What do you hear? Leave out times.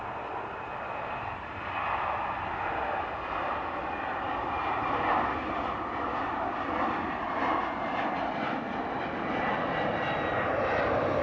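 Twin-engine jet airliner climbing out just after takeoff, its engines at takeoff power.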